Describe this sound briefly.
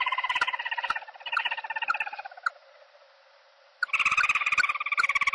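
Bird-trapping lure recording of the call sold as the common emerald dove's "chằng nghịch" call.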